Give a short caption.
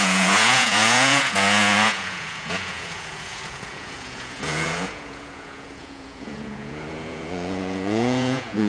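Enduro dirt-bike engine revving hard as the bike accelerates, the pitch climbing and dropping back several times as it shifts gears and comes off the throttle.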